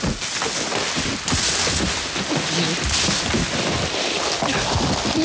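A man crashing and tumbling through dense ferns and undergrowth: continuous loud rustling and snapping of foliage, broken by many short knocks and thuds of his body hitting the ground.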